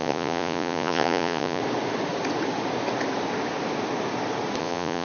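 Steady rush of flowing water from a stream and waterfall.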